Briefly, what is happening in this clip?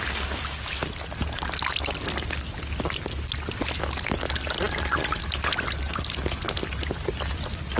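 Catfish wriggling and splashing faintly in a shallow muddy pool: water trickling, with many small scattered wet ticks and slaps.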